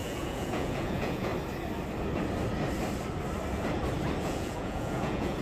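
New York City subway train running alongside the station platform: a loud, steady rail rumble with irregular clacks of the wheels over the track. A faint high whine fades out about half a second in.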